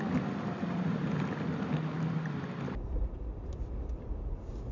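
Off-road 4x4's engine running and revving unevenly as it drives up a rough mud track, heard from inside the cab. About three seconds in, the sound cuts suddenly to a steady low rumble of the vehicle on the track.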